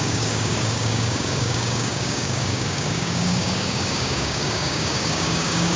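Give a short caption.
Road traffic of motorcycles and cars running steadily over a level crossing, engines and tyres.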